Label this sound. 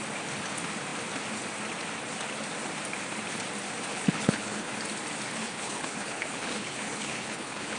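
rain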